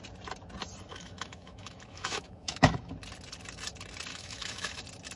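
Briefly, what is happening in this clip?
Packaging being rustled, crinkled and torn open as a set of car seat hooks is unboxed.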